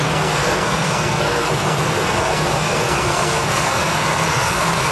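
Jet airliner engines running, a loud, steady noise that holds even without rising or falling.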